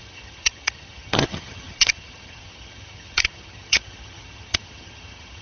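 Scattered sharp clicks, about eight spread irregularly, with a heavier thump about a second in, over a faint steady hiss.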